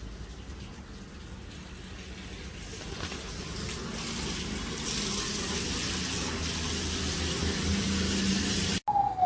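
Water running from a wall tap and splashing as a man washes at a row of ablution taps, growing louder about three seconds in and cutting off abruptly near the end.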